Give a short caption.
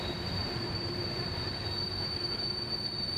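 Freight cars rolling past on a tight curve, their wheel flanges squealing in steady high-pitched tones over the continuous rumble of steel wheels on rail.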